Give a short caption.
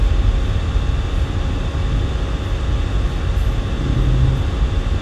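Steady low background rumble.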